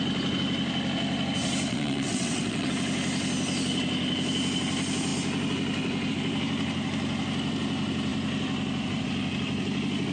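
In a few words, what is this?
boat engine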